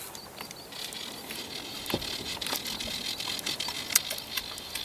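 Fly reel's click drag buzzing steadily for about five seconds, starting about a second in, as line runs through it while a hooked rainbow trout is played. Scattered sharp clicks run through it.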